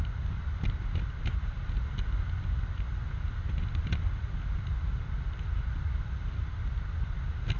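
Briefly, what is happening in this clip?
Open-top BMW Z4 roadster driving at road speed: steady wind and road noise, with a heavy low rumble of wind buffeting the microphone. Scattered light clicks and ticks run through it.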